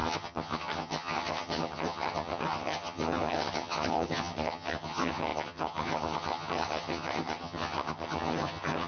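Hooves of a string of pack mules clopping on a rocky trail as they walk close past, a dense, irregular run of steps.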